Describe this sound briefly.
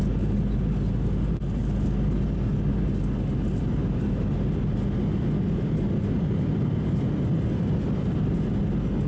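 Airliner cabin noise during the climb after takeoff: the steady, even rush of jet engines and airflow, heaviest in the low end, with a constant low hum.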